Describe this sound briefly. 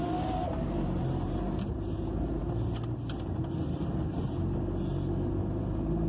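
Road vehicle noise.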